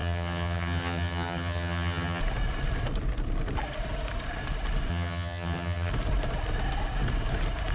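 E-bike motor whining steadily under way, its pitch wavering slightly with speed, over a constant low rumble.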